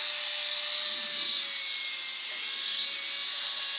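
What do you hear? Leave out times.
Corded electric drill spinning a polishing pad at high speed against the hardwood back of a chair: a steady motor whine under the hiss of the pad rubbing the wood. This is high-speed polishing of furniture wood after deep sanding.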